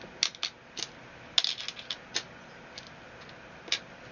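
Flat glass beads clicking against one another and against a whiteboard as they are slid along and set down by hand: about ten short, sharp clicks at irregular intervals.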